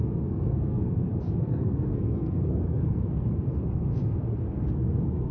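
Steady low rumble of a jet airliner heard from inside the cabin.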